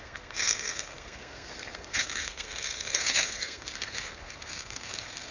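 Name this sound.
footsteps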